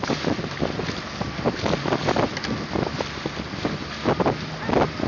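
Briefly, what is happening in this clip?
Wind buffeting the microphone over the water noise of outrigger canoe paddles, with irregular splashes and knocks from the strokes.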